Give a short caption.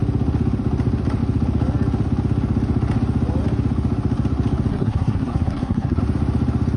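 2013 Suzuki RM-Z450's single-cylinder four-stroke engine idling steadily on the stand after a bottom-end rebuild, new transmission and valve adjustment: a nice idle.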